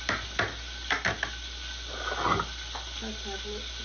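Steady sizzle of fish frying in oil, with five sharp clinks of kitchenware in quick succession in the first second and a half, then a brief scrape about two seconds in.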